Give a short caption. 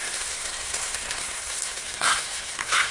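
Vegetable masala with ground coconut paste sizzling in a nonstick frying pan, a steady soft hiss.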